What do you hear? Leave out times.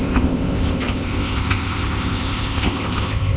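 JCB 3DX backhoe loader's diesel engine running steadily under working load.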